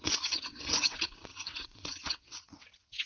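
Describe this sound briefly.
Close-miked eating of spicy malatang hot pot.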